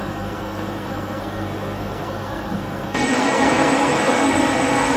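Steady whir and hum of cooling fans and electrics from a fiber laser cutting machine's laser source and control cabinet. About three seconds in it suddenly steps up louder and hissier, then holds steady.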